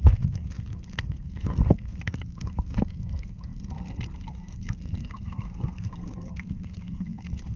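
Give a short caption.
Muffled underwater sound of the sea heard by a camera held below the surface: a steady low rumble of moving water with scattered clicks and crackles.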